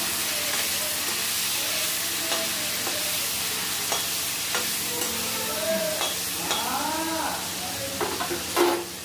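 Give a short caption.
Chopped tomatoes and green chillies sizzling steadily as they fry in a metal kadhai, with a spatula stirring through the pan.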